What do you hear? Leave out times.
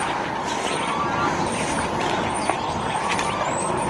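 Small birds chirping with many short, high calls over a steady low rumble of outdoor background noise.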